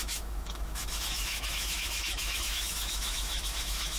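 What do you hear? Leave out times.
Fine sanding pad rubbing back and forth on a small piece of polymer clay, a dry scratchy hiss in runs of quick strokes broken by short pauses.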